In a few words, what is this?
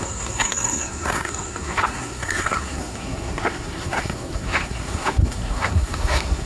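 footsteps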